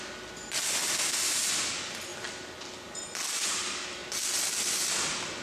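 Electric arc welding: short welds on the door frame, each a crackling hiss that starts suddenly and dies away within about a second, four times.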